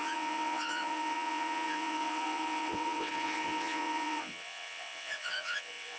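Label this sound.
machine hum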